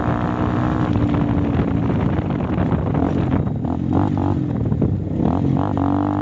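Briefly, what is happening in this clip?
DTM 150 dirt bike engine running under way on a dirt track.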